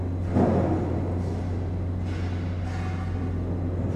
Steel press in action - recorded from outside the factory through an open window.
福岡県, 日本, 1 May, 21:18